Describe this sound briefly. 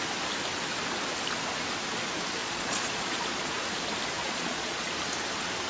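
Steady rush of a small rocky brook.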